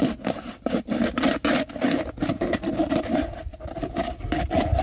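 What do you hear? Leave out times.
Plastic bottles being cut and handled to make fish traps: irregular snipping, scraping and rubbing with sharp clicks.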